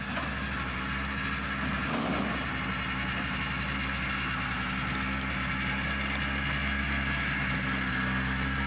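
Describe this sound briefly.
Polaris 250 4x4 ATV engine running steadily in low range under the load of a full wagon of wood rounds, growing gradually louder.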